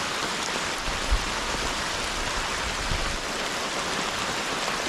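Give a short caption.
Steady rain falling, an even hiss, with a few faint ticks scattered through it.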